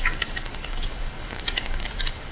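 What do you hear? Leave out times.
Computer mouse buttons clicking, small sharp clicks at an irregular pace, often in quick clusters, as brush strokes are dabbed onto the canvas.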